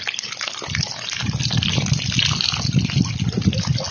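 Water splashing and trickling, with many small irregular ticks; an uneven low rumble joins in from about one and a half seconds in.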